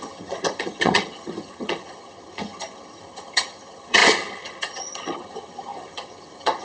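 Clicks and knocks from a door's lever handle and latch being worked, with one sharp loud clack about four seconds in.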